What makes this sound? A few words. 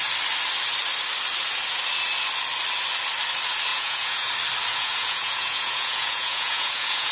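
power drill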